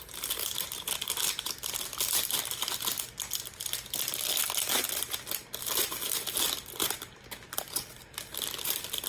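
Plastic blind-bag packet crinkling and tearing as it is ripped open by hand, then the inner plastic wrapper crackling as it is handled, in an irregular run of crackles and clicks.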